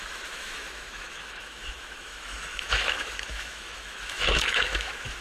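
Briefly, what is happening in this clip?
Whitewater rapids rushing, with several loud splashes of water breaking over the microphone.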